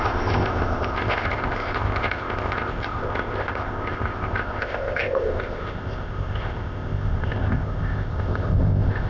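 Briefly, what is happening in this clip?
Steady rumbling noise of a ride through the city.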